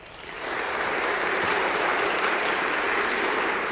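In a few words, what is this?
applause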